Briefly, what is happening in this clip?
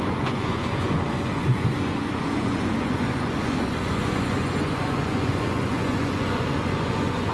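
Volvo EC210B excavator's six-cylinder diesel engine running under load. A hydraulic whine rises and falls as the boom, arm and bucket work, and a few short knocks come from the bucket scraping and dropping dirt.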